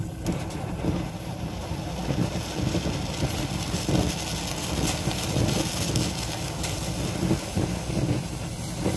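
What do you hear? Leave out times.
A covered pot of boiling noodle water steaming hard: a steady hiss of steam over a low bubbling rumble.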